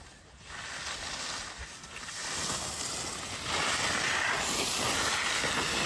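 Telemark skis carving turns in snow: a swishing scrape of the ski edges that grows louder as the skier comes close, with two loud swooshes about a second apart past the middle.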